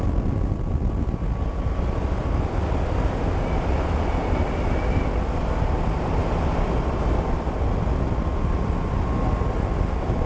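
Yamaha Tracer 9 GT's three-cylinder engine running at a steady cruising speed, mixed with a continuous rush of wind on the bike-mounted camera's microphone.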